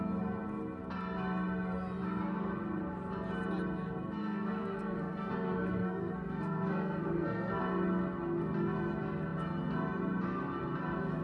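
Four swinging bronze church bells ringing together as a partial peal: two bells cast in 1736 tuned to d' and e' and two cast in 2013 tuned to F-sharp' and a'. Their strikes overlap in an unbroken ringing, over a sustained low hum.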